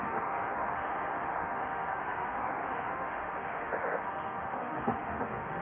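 Steady rushing road and engine noise of a patrol car driving at speed in a pursuit, with a couple of faint knocks late on.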